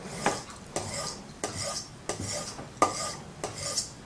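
Straight razor stroked back and forth on a flat leather strop dressed with green polishing compound: a quiet, quick swish about every half second. It is the final stropping that pulls the burrs off, realigns the edge and polishes it.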